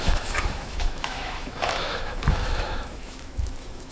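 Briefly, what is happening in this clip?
Shaker bottle of dry rub being shaken over raw pork ribs: a few short bouts of soft rattling, with light clicks and knocks from handling the bottle and tray in between.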